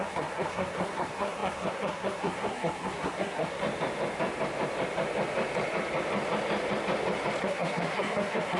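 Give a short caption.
LMS Stanier 8F 2-8-0 steam locomotive No. 48305 working a train, its exhaust beats in a fast, steady rhythm that grows gradually louder as it approaches.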